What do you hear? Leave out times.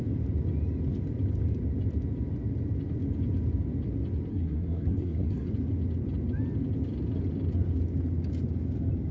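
Jet airliner taking off, heard from inside the cabin: a loud, steady rumble from the engines at takeoff power as the plane speeds down the runway, with a faint steady whine above it.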